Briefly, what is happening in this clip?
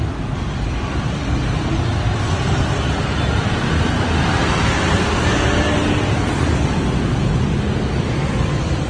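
Busy street traffic dominated by motorbikes and scooters passing close by, along with cars, a truck and a bus, their engines rising and fading as they go past.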